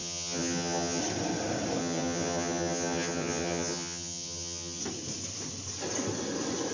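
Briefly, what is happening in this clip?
Automatic toilet-roll packing machine running: a steady mechanical clatter with a continuous high hiss, easing off briefly a few times.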